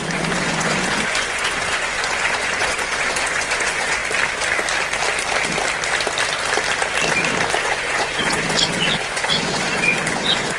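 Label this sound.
applause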